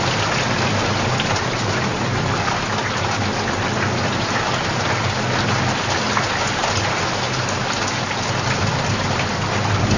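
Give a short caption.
Steady rain falling, a dense even hiss with scattered drop ticks.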